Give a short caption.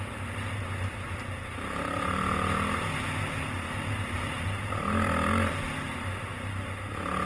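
Quad (ATV) engine ridden along a dirt trail, revving up and easing off again and again with the throttle, heard close up from the rider's helmet.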